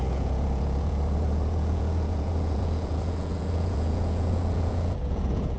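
A 125cc go-kart engine running hard under load, heard from the kart's own seat. The note holds steady, then dips briefly near the end.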